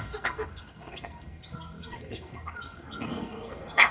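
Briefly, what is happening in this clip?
A flock of Desi golden hens clucking and calling.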